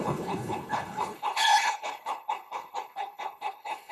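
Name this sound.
chicken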